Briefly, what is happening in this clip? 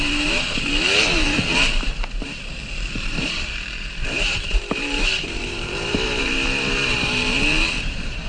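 KTM EXC 300 two-stroke enduro motorcycle engine revving hard and falling back over and over as the rider works the throttle through the gears, with brief throttle-off dips, heard from on the bike.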